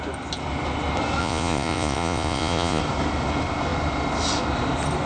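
Dubai Metro train running between stations, heard from inside the carriage: a steady rumble of wheels on rail with a faint steady high whine.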